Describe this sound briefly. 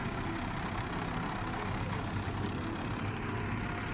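Column of tanks driving past on a cobbled road: heavy engines running and steel tracks rattling, a loud, steady, unbroken noise.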